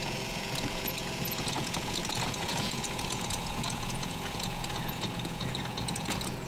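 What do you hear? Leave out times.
Wet line-marking cart at work on a grass pitch: the steady hum of its small spray pump, with irregular clicks and rattles from the cart as it is pushed along.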